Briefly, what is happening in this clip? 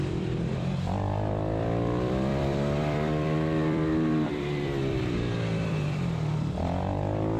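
Pit bike engine heard from onboard during a lap, its note climbing again and again as it accelerates out of each corner and dropping back as it slows for the next.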